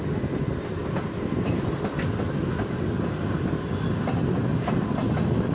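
Narrow-gauge Wengernalpbahn rack-railway train running along the track, heard from inside the carriage: a steady low rumble with sharp clicks of the wheels every second or so.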